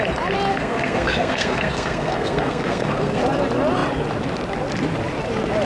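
Indistinct background chatter of several voices, steady throughout, with faint scattered clicks.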